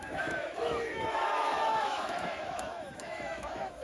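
Wrestling crowd yelling and cheering, many voices overlapping with some long held shouts, swelling about a second in.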